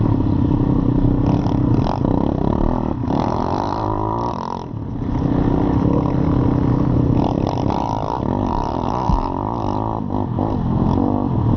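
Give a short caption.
Pit bike's small single-cylinder four-stroke engine ridden hard on a dirt trail, heard close up from the bike itself, its revs rising and falling through the whole stretch.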